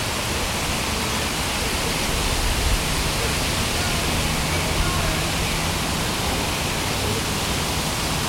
Бригантина, вулиця Вячеслава Чорновола, Вінниця, Вінницька область, Україна - Alley12,7sound7thesoundofthepeninsula
Ukraine / Vinnytsia / project Alley 12,7 / sound #7 / the sound of the peninsula
27 June 2020